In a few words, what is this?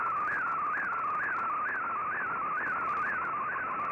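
radio data signal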